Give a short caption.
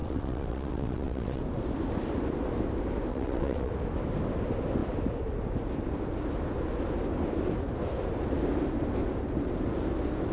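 Car driving along at a steady pace: continuous tyre and road noise with some wind noise.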